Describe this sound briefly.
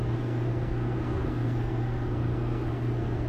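Small boat's engine running steadily while the boat is underway at speed, with the rush of water and wind along the hull.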